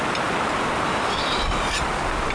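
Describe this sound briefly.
Knife blade stroked across the coarse side of a handheld Fallkniven CC4 ceramic pocket stone: faint scraping with light, irregular ticks as the edge meets the stone, over a steady outdoor hiss. Faint bird calls in the background.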